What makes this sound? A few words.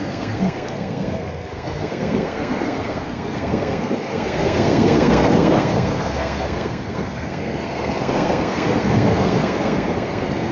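ocean waves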